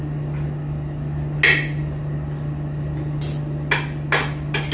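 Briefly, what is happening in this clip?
Spoon and fork clinking against a plate while eating: scattered sharp clinks.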